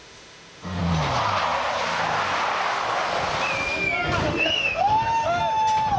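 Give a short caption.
BMW 3 Series rally car sliding through a corner on wet tarmac.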